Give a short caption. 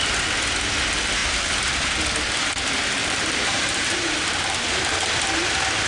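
Model trains running on a home layout: a steady hissing rumble of wheels rolling on the track and the locomotives' motors, with no breaks or distinct knocks.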